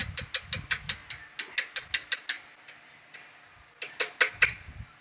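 Hand ratchet wrench clicking as it is worked back and forth, a quick even run of about six clicks a second. The clicking pauses for about a second and a half midway, then starts again.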